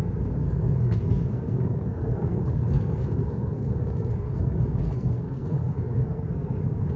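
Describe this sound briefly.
Steady low rumble of tyre and road noise inside a moving car's cabin, at about 38 to 39 mph.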